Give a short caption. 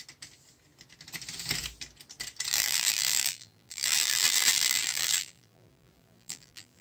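The clockwork motor of a Lehmann New Century Cycle tinplate toy running in short spells, a metallic whirring and rattling of its gears and tin body.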